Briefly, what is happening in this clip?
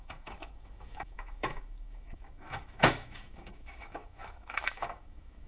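Scattered plastic clicks and knocks as ribbon-cable connectors are pulled off an ISA I/O card and the card is worked loose from its slot.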